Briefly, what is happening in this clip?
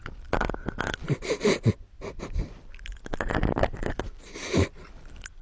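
A small dog sniffing and mouthing at a handheld microphone held against its nose, close to the mic: irregular snuffles with sharp clicks and rubs.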